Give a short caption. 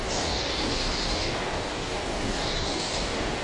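Outdoor wildlife ambience.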